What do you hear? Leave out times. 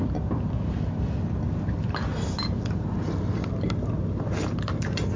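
Eating sounds: a metal spoon clinking and scraping in a small glass bowl of tuna sauce, with chewing and mouth sounds.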